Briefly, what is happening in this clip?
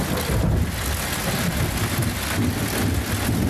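Thunderstorm at night: steady rain with thunder rumbling low underneath.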